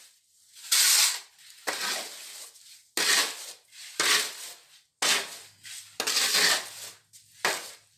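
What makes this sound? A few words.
trowel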